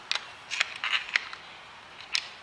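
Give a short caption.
Screwdriver clicking and scraping against the gears inside a Hobart A200 mixer's greasy gearbox, in irregular sharp clicks, as it pries at a broken drive gear that is stuck in place.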